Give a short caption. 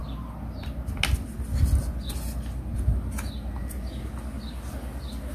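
Origami paper being folded and creased by hand: scattered crinkles and clicks.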